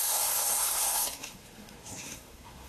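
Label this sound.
potatoes in pan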